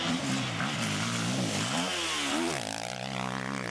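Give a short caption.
Off-road dirt bike engines revving hard, the pitch climbing and dropping again and again with throttle and gear changes.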